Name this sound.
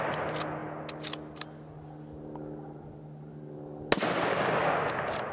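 rifle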